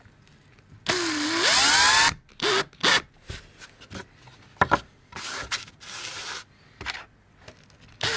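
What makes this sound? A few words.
power drill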